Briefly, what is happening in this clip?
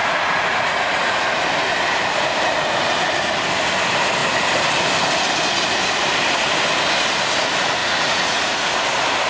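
Long freight train of covered sliding-wall wagons rolling past, its wheels and wagons making a loud steady rumble.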